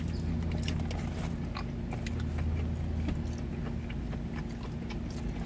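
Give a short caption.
People chewing thin-crust pizza with their mouths close to the microphone: scattered wet smacks and small crunches over a steady low hum.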